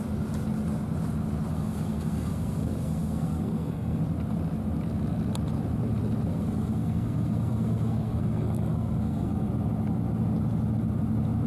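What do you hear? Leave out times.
Steady low drone of distant motor vehicle engines, unchanging throughout.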